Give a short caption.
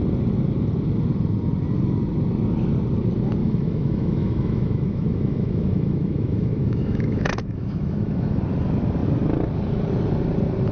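Steady engine and road noise while riding a Yamaha XMAX scooter at low speed among a crowd of motorcycles, heavy in the low end as wind rumbles on the camera microphone.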